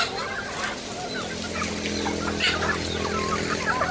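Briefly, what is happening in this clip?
A flock of free-range chickens clucking, with a rooster crowing.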